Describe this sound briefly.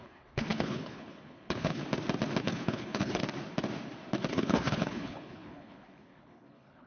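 Aerial firework shells bursting.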